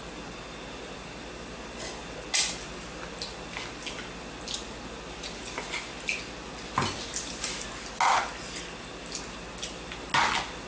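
Empty instant-noodle bowl handled and set down, giving about five short knocks and clatters spread out over several seconds, the loudest about eight seconds in.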